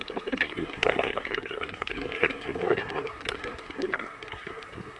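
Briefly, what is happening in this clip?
Muffled water movement heard through a submerged camera: sloshing and gurgling surges with scattered faint clicks.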